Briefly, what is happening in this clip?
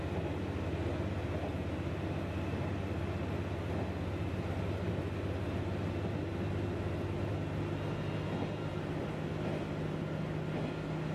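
Steady running noise of a diesel railcar under way, heard inside the car: a low engine drone whose note shifts a couple of times, under a constant rumble of wheels on the track.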